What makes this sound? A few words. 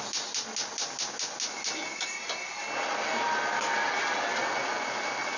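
gas stove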